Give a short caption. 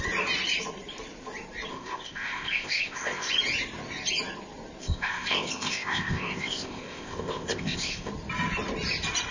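A colony of Bengalese finches chirping, a steady stream of short, high calls overlapping from several birds, with bursts of wing flapping.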